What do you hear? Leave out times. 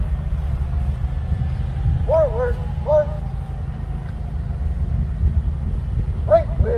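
Steady wind rumble on the microphone.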